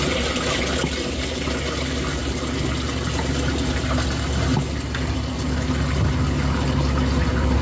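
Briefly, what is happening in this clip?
Water running steadily from a kitchen faucet into a stainless steel sink, splashing over a hand held under the stream.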